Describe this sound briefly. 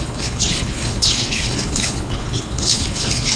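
Knife slicing a blacktip shark fillet away from its tough skin.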